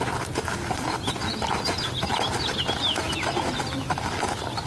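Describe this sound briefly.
Horse's hooves clip-clopping at a walk, a steady run of uneven knocks.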